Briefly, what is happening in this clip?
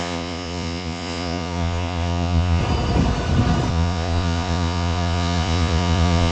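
Freight train wagons rolling past, wheels squealing in several steady tones over a continuous rumble, with a few heavy knocks along the way.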